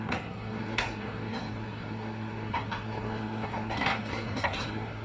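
Scattered light metallic clicks and clinks of a motorcycle rear wheel, axle spacer and swingarm parts knocking together as the wheel is lifted into place, over a steady low hum.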